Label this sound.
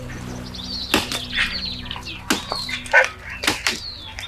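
chopping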